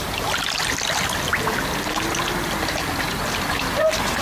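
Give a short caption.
Riverside flowing water, a steady rushing hiss, with short high ticks scattered throughout.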